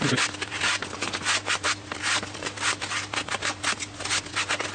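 Sandpaper rubbed by hand along the trailing edge of a 3 mm balsa elevator to round it off: short scratchy strokes, about three a second.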